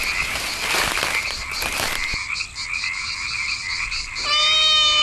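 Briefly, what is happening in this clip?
Steady night chorus of frogs trilling.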